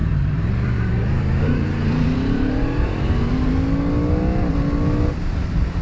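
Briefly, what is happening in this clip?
Yamaha R1's crossplane inline-four engine under acceleration on the road.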